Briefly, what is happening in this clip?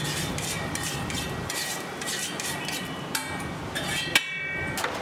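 Metal spatula scraping and tapping across a flat cooking griddle in a run of short strokes.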